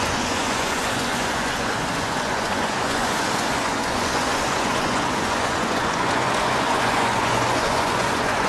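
Steady hiss of rain and traffic on a wet city street, swelling slightly about two-thirds of the way through as a vehicle passes.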